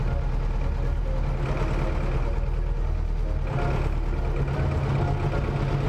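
Farm tractor's diesel engine running, heard from inside the cab while the front loader works a manure heap, its note swelling briefly twice.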